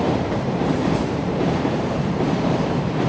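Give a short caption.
Long container freight train passing.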